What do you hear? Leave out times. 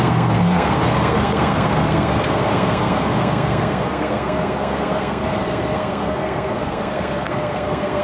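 A motorboat's engines run at steady cruising speed: a constant drone with a steady whine, over the rush of water and wind.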